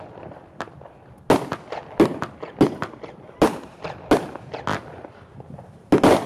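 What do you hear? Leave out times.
Geisha Red Club 25 mm firework battery firing shot after shot, each red comet ending in a loud break.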